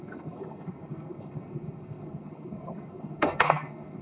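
Play on a Tornado foosball table: a low background hum with faint clicks, then about three and a half seconds in a quick run of loud, sharp clacks as the hard ball is struck by the rod men and hits the table walls.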